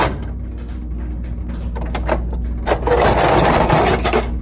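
Metal wrenches and sockets clinking and clattering in a tool chest drawer as a hand rummages through them: a few clicks about two seconds in, then a busy rattle lasting about a second and a half.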